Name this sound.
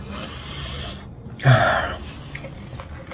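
breathing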